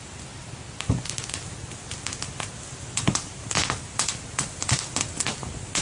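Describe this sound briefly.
Wood campfire crackling: irregular sharp pops and snaps, sometimes several in quick succession, over a quiet background.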